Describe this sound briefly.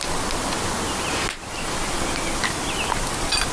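Metal camp cookware clinking over a campfire: a small pot and frying pan knocked with a utensil. A few separate clicks come first.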